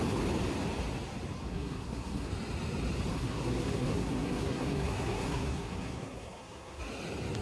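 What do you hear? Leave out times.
Pacific Ocean surf breaking and washing up on a sandy beach, a continuous rush that eases briefly a few times between waves.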